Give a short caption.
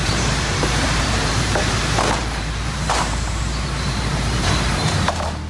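Loud, steady sawmill machinery noise from a chain transfer conveyor carrying sawn cottonwood boards, with frequent knocks and clatter of the boards on the chains.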